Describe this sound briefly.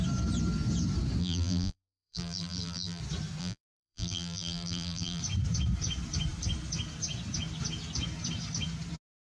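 Baby chicks peeping.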